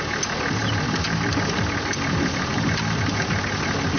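Off-road truck engine idling steadily, with sharp metallic clicks from a high-lift jack being pumped to raise the truck.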